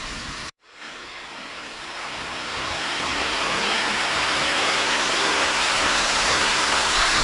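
A chorus of cicadas, a dense, even high hiss like white noise. It swells steadily for several seconds after a brief dropout about half a second in, then cuts off abruptly near the end.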